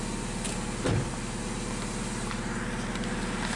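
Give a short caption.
BMW 316i E90's four-cylinder petrol engine idling steadily on a cold start, with a heavier, somewhat metallic note from its modified exhaust.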